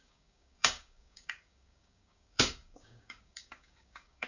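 Hammer blows on a screwdriver held against the motor's field coil, knocking the coil down into the plastic motor housing of a Miele vacuum cleaner. There are two hard blows about two seconds apart, with lighter taps and clicks between and after them.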